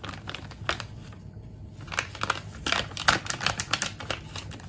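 Packet of instant chocolate sauce powder crinkling and crackling as it is shaken and squeezed empty over a pot. There are scattered crackles early on and a dense run of them about three seconds in.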